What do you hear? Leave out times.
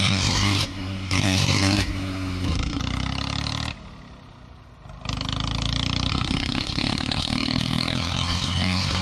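A tractor engine running and revving, apparently a looped recording.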